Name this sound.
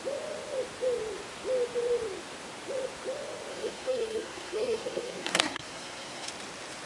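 chicken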